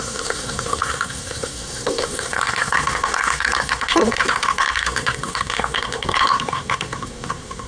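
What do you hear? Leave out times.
Sparkling water poured from a can into a glass of ice, fizzing and crackling as the bubbles rise.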